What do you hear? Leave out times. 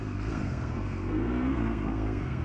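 Dirt bike engine revving up and down as it is ridden, its pitch rising and falling again and again.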